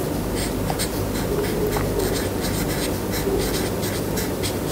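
Felt-tip marker writing and drawing on paper: faint, quick strokes and scratches.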